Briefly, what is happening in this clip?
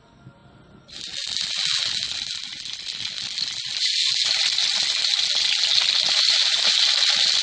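Okra pods frying in hot oil in an iron kadai.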